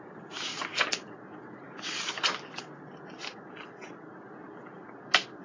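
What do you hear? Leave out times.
Pages of a handmade junk journal of vintage papers and card being turned and handled: a series of faint paper rustles and flicks.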